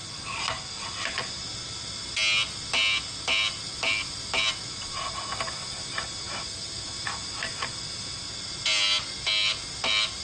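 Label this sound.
drill grinder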